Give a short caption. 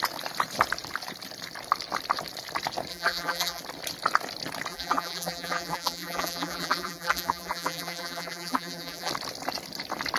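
Tomato sauce simmering in a pot of stuffed zucchini, eggplant and potatoes: a faint, dense, irregular bubbling and popping.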